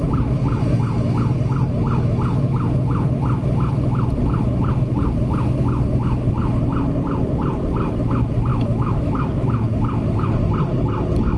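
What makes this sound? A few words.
fire truck siren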